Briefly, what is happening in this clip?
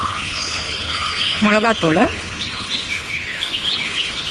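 Birds chirping in the background over steady outdoor ambient noise.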